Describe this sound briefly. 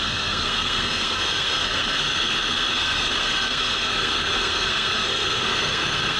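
Ship's engine-room machinery running.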